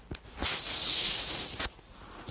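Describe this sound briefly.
Kinetic sand squeezed and pressed by hand around a microphone buried in it: soft grainy crunching with a few sharp clicks.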